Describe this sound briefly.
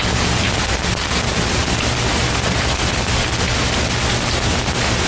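Steady hiss and low hum of an old film soundtrack, with a few scattered crackles and clicks.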